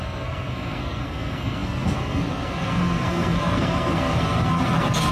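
Sydney Trains Waratah double-deck electric train pulling into the platform, growing steadily louder as it draws close. A low hum and a higher steady whine build through the second half, with a couple of faint clicks.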